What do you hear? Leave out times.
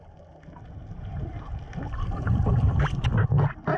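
Scuba regulator breathing underwater: a hissing inhale.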